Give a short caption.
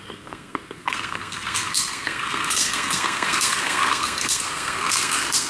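Meccano-built 0-4-0 model locomotive, powered by an original Märklin 12 V DC motor, running on metal track with three wagons: a steady rolling, whirring hiss with many small clicks of wheels on the rails.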